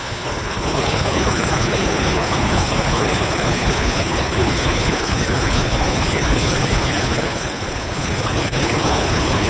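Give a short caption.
A large waterfall pouring down steep rock slabs: a loud, dense, steady rush of falling water.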